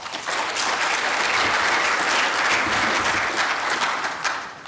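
Conference audience applauding at the end of a talk. It swells within half a second, holds steady for about four seconds, then tapers off.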